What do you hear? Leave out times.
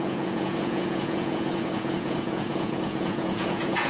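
Alcohol-fired model four-cylinder vacuum engine (flame-licker) running steadily at an even speed, a continuous mechanical running sound with a steady hum.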